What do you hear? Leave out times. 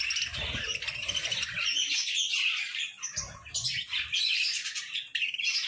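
A flock of budgerigars chirping and chattering all at once, a dense high-pitched chorus that never breaks.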